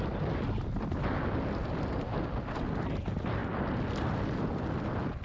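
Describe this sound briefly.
Loud rumbling wind buffeting on the microphone, mixed with the clatter of a mountain bike riding over rough trail, with a few sharp knocks.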